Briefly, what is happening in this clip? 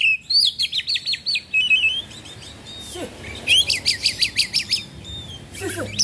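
Oriental magpie-robin singing loudly and without pause.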